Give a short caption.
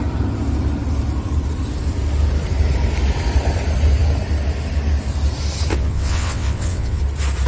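Scania S tractor unit's diesel engine idling at about 600 rpm, heard from inside the cab as a steady low rumble, with several short clicks of console switches over it.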